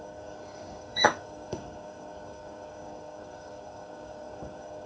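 Capacitor spot welder discharging through copper probes into a 0.2 mm nickel-plated strip on an 18650 cell at power setting 60: one sharp snap about a second in, then a fainter click about half a second later, over a faint steady hum.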